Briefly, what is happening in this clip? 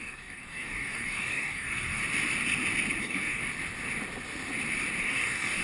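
Snowboard sliding and carving down a groomed run of chunky snow: a continuous scraping rush of the board on the snow mixed with wind on the camera microphone, swelling and easing with the turns.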